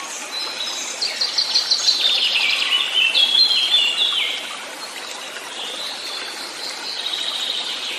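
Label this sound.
birds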